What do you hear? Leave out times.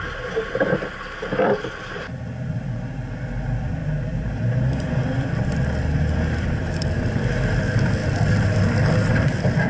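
Jeep Wrangler Rubicon driving over sand dunes, heard from under the vehicle: steady engine and drivetrain rumble.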